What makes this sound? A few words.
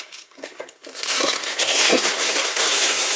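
plastic film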